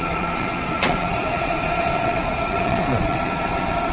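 Three-phase induction motor running on a star-delta starter, a steady electric hum and whine. One sharp click comes about a second in.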